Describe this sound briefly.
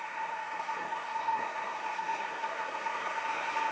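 Sport motorcycle's engine running while the bike rides along at around 40 to 50 km/h, heard from the rider's position: a steady, fairly high engine note that eases off and picks up again a few times as the throttle changes.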